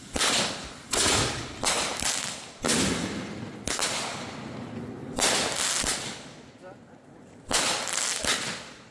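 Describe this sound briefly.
Aerial fireworks going off in a long series of sharp bangs, each with a short fading tail.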